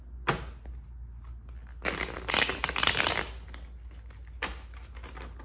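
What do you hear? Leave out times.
Tarot cards being shuffled and handled in several short bursts.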